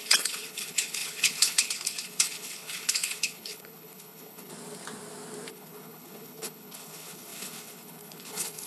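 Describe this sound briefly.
Canned tuna frying in a cast iron skillet: a steady sizzle.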